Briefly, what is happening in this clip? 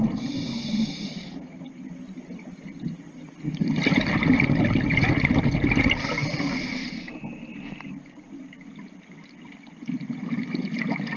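A scuba diver's own breathing through a regulator: about five breaths, each exhale a loud surge of gurgling bubbles, with hissing between.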